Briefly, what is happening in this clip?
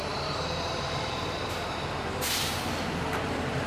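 Elevated subway train passing overhead on the 7 line's steel structure.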